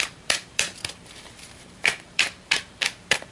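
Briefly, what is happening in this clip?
A deck of tarot cards being shuffled by hand.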